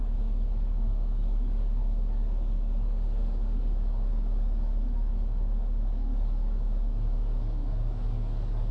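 Sakurajima ferry's engines heard on board, a loud steady drone with a deep hum and a constant low tone.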